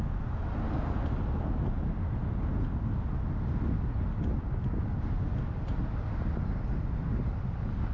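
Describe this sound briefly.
Car driving through city traffic: a steady low rumble of engine and tyres on the road, with a few louder swells of passing traffic.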